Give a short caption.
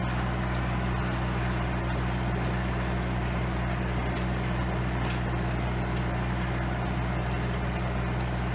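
Antonio Carraro TRX 9900 tractor's diesel engine running steadily at a constant speed under load, driving a rear rotavator that is tilling the soil.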